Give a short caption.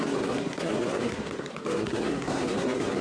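A Master Fireworks M5-MF45 208-shot fireworks cake with 25 mm and 30 mm tubes firing a rapid, continuous barrage of shot launches and bursts.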